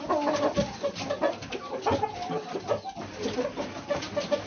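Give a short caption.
Chickens clucking and murmuring in low, overlapping calls, with scattered short clicks.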